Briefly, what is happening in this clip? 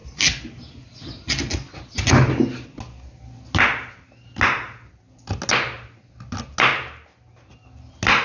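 Large kitchen knife slicing the hard rind off a pumpkin on a wooden cutting board.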